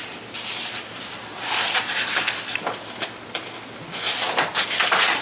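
Paper pages of a paperback picture book being turned and handled, rustling and crinkling in two short spells, about two seconds in and again near the end.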